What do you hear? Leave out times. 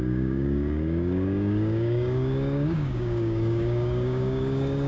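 Motorcycle engine running steadily at low revs.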